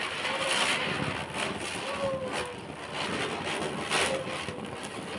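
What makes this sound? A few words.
firework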